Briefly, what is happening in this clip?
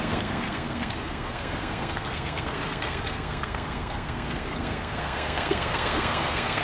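Small motor cruiser's engine running steadily as the boat pulls away, with the churn of its propeller wash.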